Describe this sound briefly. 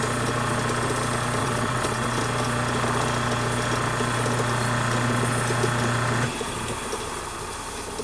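Watchmaker's lathe motor running with a steady hum while a hand tool scrapes leftover solder off a spinning brass clock barrel, with a hiss over the hum.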